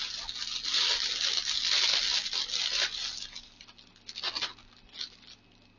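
Thin plastic packaging bag crinkling and rustling as it is handled by hand. The dense crinkling lasts about three and a half seconds, then gives way to a few scattered crackles.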